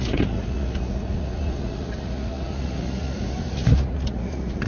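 Low steady rumble of a car heard from inside its cabin, with a single sharp knock about four seconds in.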